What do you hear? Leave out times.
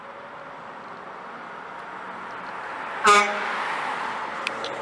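Mack dump truck approaching with its engine and tyres growing louder.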